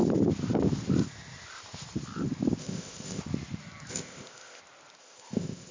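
Irregular low thuds and rumbling from footsteps and the handheld camera knocking about as it is carried across dry pasture ground. They come in clusters, go quiet for a moment about five seconds in, then start again near the end.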